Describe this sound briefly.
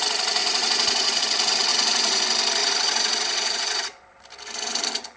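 Bowl gouge cutting elm on a spinning wood lathe: a scraping hiss of shavings in four passes, each stopping abruptly, the last softer and longer. The lathe's faint motor hum is left in the pauses.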